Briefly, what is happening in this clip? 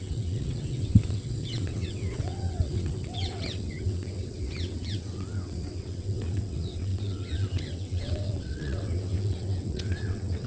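Several songbirds chirping and calling across the fields in short rising and falling notes.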